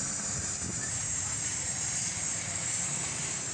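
Stick (arc) welding on a steel bicycle frame: a steady hiss from the arc over a continuous low hum.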